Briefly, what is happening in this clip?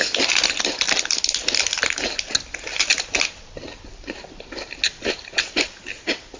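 Close-up chewing of a Meiji Takenoko no Sato strawberry-white chocolate cookie, its thick cookie base crunching between the teeth.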